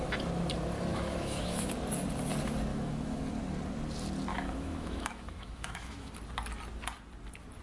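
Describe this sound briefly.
Close-up eating sounds from a nearly empty plate of spicy instant noodles.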